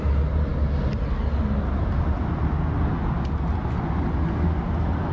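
Kawasaki Ninja 400's parallel-twin engine idling steadily, with a few light clicks and jingles from the ignition key about two-thirds of the way in.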